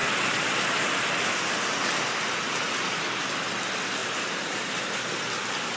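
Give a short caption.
Heavy rain pouring onto wet concrete and puddles, a steady hiss that slowly gets quieter as the rain eases off.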